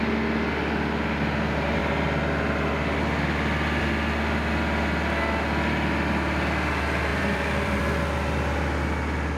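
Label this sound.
tractor engine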